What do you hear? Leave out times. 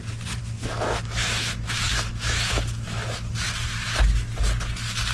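Shop rag rubbing and scrubbing inside the seal bores of a tractor PTO housing, cleaning them out before new seals go in. The soft wiping sounds come and go in irregular stretches, with a few small clicks, over a steady low hum.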